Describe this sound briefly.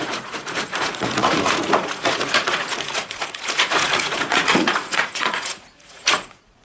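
Contents of a backpack being shaken out onto a desk.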